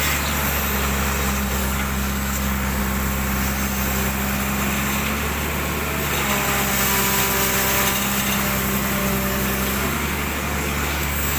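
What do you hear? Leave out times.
Excavator's diesel engine running steadily under working load, its note shifting a few times as the arm and bucket move through the mud.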